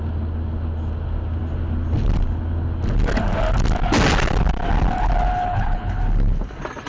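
Car interior road and engine noise, then tyres skidding under hard braking as a car cuts across the path, with a loud bang about four seconds in and a squeal after it. The sound cuts off abruptly near the end.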